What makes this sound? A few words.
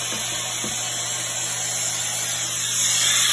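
drill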